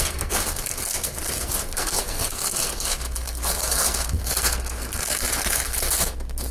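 Clear plastic protective film on a glue-covered diamond painting canvas crinkling and crackling irregularly as it is peeled back and smoothed by hand.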